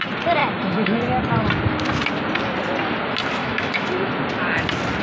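Wooden walking sticks tapping on a rocky stone path: about nine sharp, irregular taps, with faint voices talking in the background.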